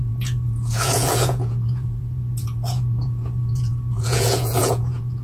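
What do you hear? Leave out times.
Crisp, crunchy bites into a slice of raw watermelon, with wet chewing between them.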